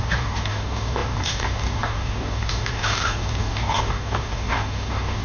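Close crunching and chewing of a crispy fried chicken wing: irregular short, crisp crunches every half second or so as the coating is bitten, chewed and pulled apart. A faint steady low hum runs underneath.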